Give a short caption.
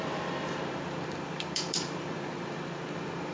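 Hand tools clicking and clinking against metal on the engine's underside, with sharp clicks mostly in close pairs, over a steady low hum.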